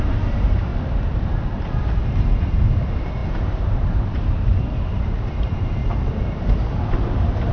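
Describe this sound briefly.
Wind buffeting the microphone.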